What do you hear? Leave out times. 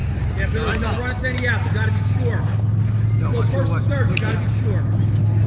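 Indistinct voices of players calling out across an outdoor softball field, over a steady low hum.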